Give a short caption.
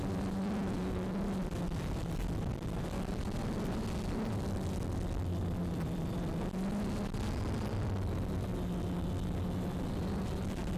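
Multirotor drone's motors and propellers buzzing steadily, heard from the drone itself, the pitch shifting slightly as it manoeuvres.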